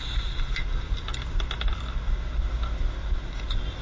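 Irregular light clicks and taps of hands handling fishing tackle, bunched together about a second in and scattered after, over a steady low rumble.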